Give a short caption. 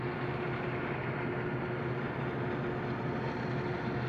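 Diesel locomotives of an approaching freight train working hard uphill, heard from a distance as a steady engine drone with a held hum that slowly grows louder.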